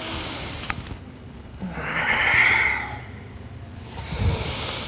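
Breathing through the nose in time with a yoga movement: three audible breaths, each about a second long, paced with rising into a stretch and folding forward. A soft low thud comes near the end.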